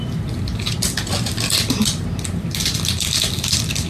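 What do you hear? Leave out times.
Foil wrapper of a Pokémon booster pack crinkling and crackling as fingers work at its top edge to tear it open.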